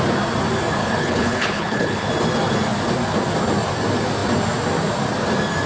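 Steady jet-aircraft noise: an even rushing rumble with a thin, constant high whine over it, and a single sharp click about one and a half seconds in.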